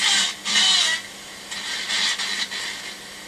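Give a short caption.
Nordmende Transita transistor radio being tuned between stations: several short bursts of hiss and static, some with gliding whistles, separated by quieter stretches over a faint steady hum.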